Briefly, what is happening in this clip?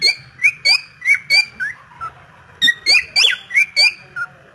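Cockatiel whistling in about six quick bursts, each a string of short, sharp chirping notes that sweep up and down in pitch, with brief pauses between bursts.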